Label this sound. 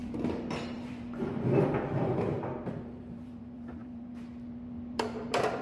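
hammer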